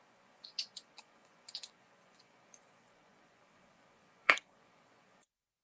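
Light clicks and taps from small objects being handled with the fingers: a quick cluster of clicks in the first two seconds, a couple of fainter ones, then one sharper click about four and a half seconds in.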